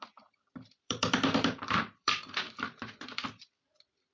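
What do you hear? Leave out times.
Irregular metal taps, clicks and clinks as a rusty pistol is stripped by hand: a small hammer tapping a pin punch, and pliers gripping and working small steel parts loose.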